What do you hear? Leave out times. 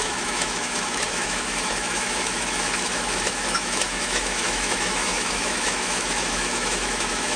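Sunbeam MixMaster Heritage Series 350-watt stand mixer switching on and running steadily at medium speed, a motor hum and whir as its two beaters cream butter and sugar in the bowl.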